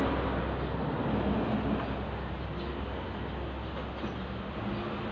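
Steady vehicle noise: a low engine hum under a constant traffic hiss.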